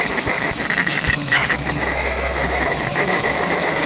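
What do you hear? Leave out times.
N gauge model train running right by the microphone: a steady high motor whine with constant rattling and clicking of the wheels on the track.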